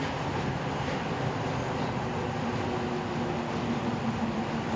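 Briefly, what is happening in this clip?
Sendai Subway Tozai Line linear-motor train running through a tunnel, heard from inside the car.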